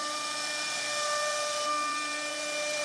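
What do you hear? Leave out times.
CNC router spindle running at a constant high speed, a steady high-pitched whine over a hiss, as its carving bit cuts a relief pattern into a wooden board.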